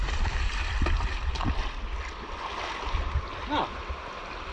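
Rushing canyon stream water with a few short splashes, over a heavy low rumble of water or wind buffeting the microphone; it drops noticeably in loudness about two seconds in.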